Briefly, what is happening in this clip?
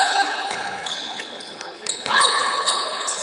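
Basketball game in a large, echoing sports hall: a basketball bouncing on the wooden court.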